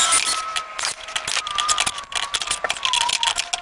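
Cordless drill/driver driving long wood screws into a stack of glued plywood discs: a thin motor whine under a run of sharp clicks and rattles, the whine sinking in pitch near the end.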